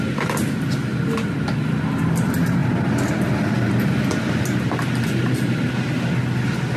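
Scattered light clicks and taps of hand work on the dirt bike's parts, over a steady low hum.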